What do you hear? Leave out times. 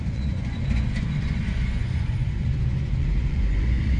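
Car engine and tyre noise heard from inside the cabin while driving.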